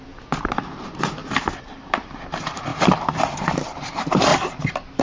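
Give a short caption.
Hand handling of packaging.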